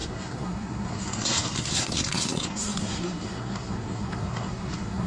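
Bite into a crisp deep-fried bibimbap croquette and chewing: a short run of crunches about one to two and a half seconds in, over a steady low hum.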